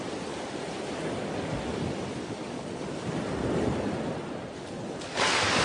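A steady rushing noise with no tune or beat. It swells louder and brighter for the last half second, then cuts off suddenly.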